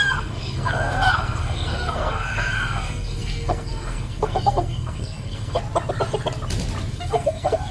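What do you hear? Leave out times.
Red junglefowl clucking and calling.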